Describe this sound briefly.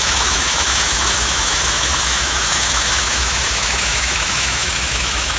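Small rock cascade splashing steadily into a garden pond: an even hiss of falling water, with a low rumble underneath.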